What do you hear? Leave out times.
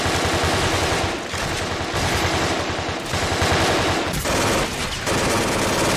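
Sustained machine-gun fire: long rapid bursts of automatic gunfire with short lulls between them.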